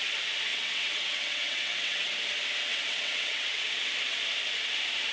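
Steady, even hiss with no distinct knocks or changes.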